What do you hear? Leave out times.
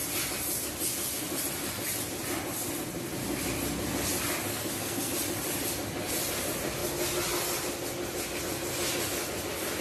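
High-pressure washer running steadily: the pump motor's constant hum under the hiss of the water jet spraying onto a motorcycle.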